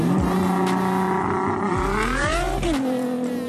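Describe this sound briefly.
Twin-turbo Ford V8 of a Shelby Super Snake Sport pickup.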